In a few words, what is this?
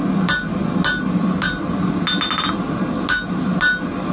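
hammer on anvil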